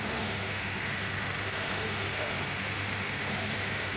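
Bauer film projector running with a steady mechanical hum.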